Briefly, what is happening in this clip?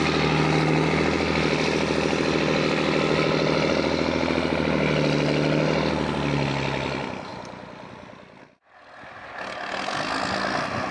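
John Deere 8100 tractor's six-cylinder diesel engine running steadily under load while it pushes grass silage on a clamp.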